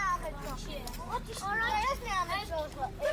Gyumri, Arménie - Children
While we were eating in a park, some children went and played around us. They were playing football with an old plastic bottle.